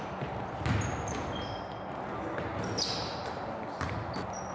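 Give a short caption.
Basketball game sounds in a gym: the ball bouncing on the hardwood floor, short high sneaker squeaks, and players' indistinct voices and calls, all echoing in the hall.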